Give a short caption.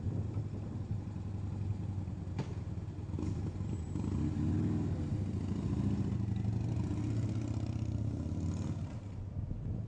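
Harley-Davidson FXDF Fat Bob CVO's V-twin running through Screamin' Eagle mufflers.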